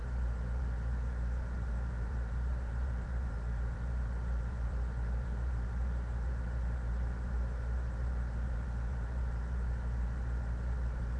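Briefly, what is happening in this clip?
A steady low hum with a faint, even whine above it, unchanging in level.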